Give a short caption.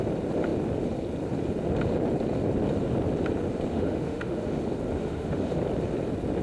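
Steady wind rush over the microphone and tyre noise from a bicycle rolling along a tarmac lane, with a few faint ticks now and then.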